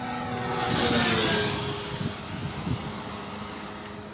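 A motorcycle passing at highway speed. Its engine note is loudest about a second in and drops in pitch as it goes by, then fades away.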